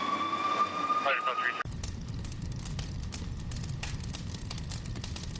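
Fire truck siren wailing, its pitch rising slowly, cut off abruptly about two seconds in. It is followed by a steady low rumble with irregular clicks.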